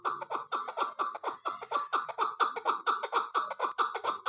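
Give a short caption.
Six-month-old chukar partridge calling.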